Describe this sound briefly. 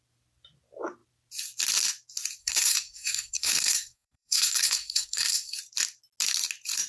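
Peppercorns being ground in a twist-top peppercorn medley grinder.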